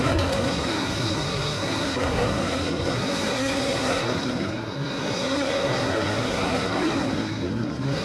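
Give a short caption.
Demolition derby car's V8 engine running loud through short open exhaust stacks that stick straight up through the hood, revving up and falling back again and again as the car manoeuvres.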